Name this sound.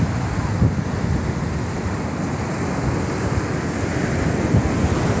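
ocean surf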